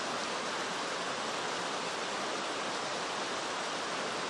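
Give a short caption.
Steady rush of water from a rocky stream and waterfall.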